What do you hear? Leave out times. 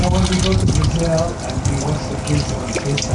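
Tiered garden fountain trickling and dripping.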